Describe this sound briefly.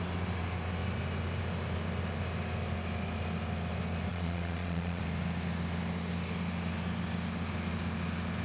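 Large diesel engines running steadily as a New Holland CR9070 combine harvester and a tractor towing a grain cart drive along a road.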